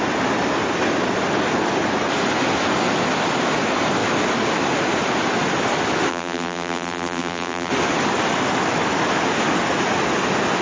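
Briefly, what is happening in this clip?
North St Vrain Creek's whitewater cascades rushing, a loud, steady wash of falling and churning water.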